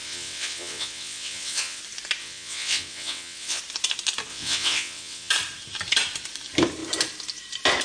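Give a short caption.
Hot fat in a small nonstick frying pan sizzling, with many clicks and scrapes of a plastic spatula and the pan being handled.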